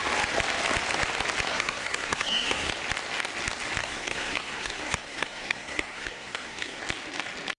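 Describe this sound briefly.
Audience applauding: dense clapping that thins out into scattered single claps.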